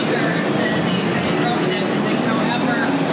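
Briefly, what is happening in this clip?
A woman talking into a handheld microphone over the steady, dense chatter and din of a crowded convention hall.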